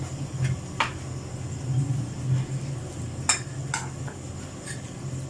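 A handful of short, light clinks and taps of a spoon against a glass bowl and dishware as cabbage-roll filling is scooped up, over a steady low hum.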